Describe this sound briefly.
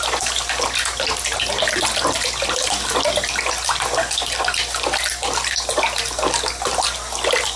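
A ladle stirring a basin of liquid homemade detergent: continuous irregular sloshing and splashing with many small clicks.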